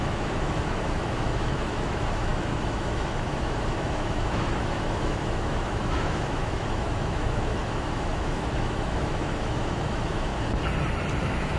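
Steady rumble of road traffic and idling vehicle engines, with a single short knock about ten and a half seconds in.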